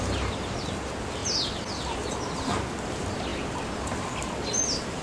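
Outdoor bush ambience: a steady rustling hiss with a few short, high bird chirps, about a second in and again near the end.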